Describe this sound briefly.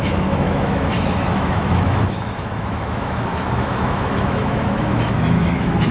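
2004 Cadillac Escalade's 6.0-litre Vortec V8 idling steadily.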